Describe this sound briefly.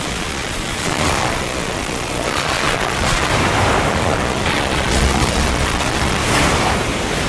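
Heavy rain falling steadily.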